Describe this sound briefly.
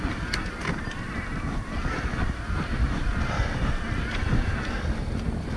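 Mountain bike riding over a rough trail, heard from a helmet-mounted action camera: wind buffeting the microphone and a rumble and rattle from the tyres and bike. Sharp knocks from bumps come through.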